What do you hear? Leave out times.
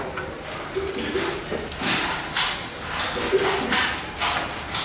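Go stones clacking onto a wooden board and clicking against each other in their bowls. There are scattered sharp clicks.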